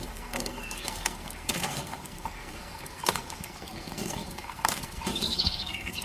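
Lumps of barbecue charcoal knocking and clinking against each other as they are piled by hand around a lit firelighter, a few separate knocks spread out. A bird chirps and, from about five seconds in, sings a rippling trill.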